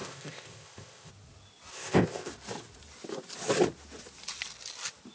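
Dull knocks and rustling from handling the trunk floor cover over the spare-tire well. The loudest knock comes about two seconds in, and another just before four seconds.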